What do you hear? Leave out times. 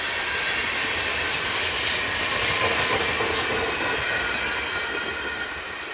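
The cars of NJ Transit's tie train rolling past at speed. The wheels keep up a steady clatter on the rails.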